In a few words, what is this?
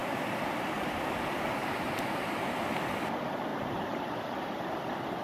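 river rapid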